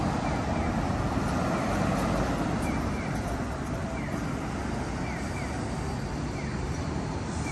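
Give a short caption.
Street traffic.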